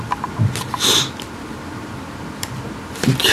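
Paper pages of a paperback picture book rustling as they are handled, with a short rustle about half a second in. The loudest part is the quick flutter of pages being flipped near the end.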